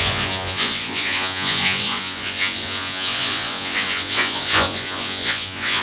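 Tap water running steadily into a steel bowl of soaked dry jute leaves, with irregular splashing as hands rub and wash the leaves in the water.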